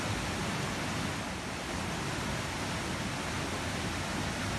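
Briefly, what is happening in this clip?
Steady rushing of a river in flood, fast turbulent floodwater churning over standing waves.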